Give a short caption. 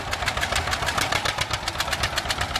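Vintage John Deere two-cylinder tractor engine running as the tractor drives slowly, its exhaust popping in a rapid, even beat.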